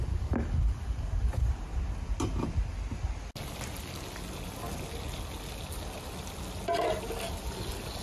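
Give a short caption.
Hot water running from a samovar's tap into a glass teapot of loose black tea, the pitch of the stream rising steadily as the pot fills.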